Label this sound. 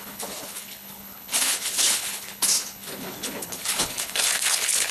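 plastic bag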